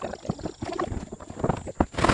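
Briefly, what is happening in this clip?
Irregular knocks and taps.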